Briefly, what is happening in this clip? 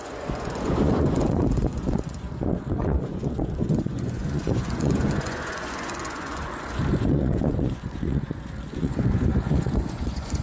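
Wind buffeting the microphone of a moving bicycle in uneven gusts, with short knocks from the ride running through it.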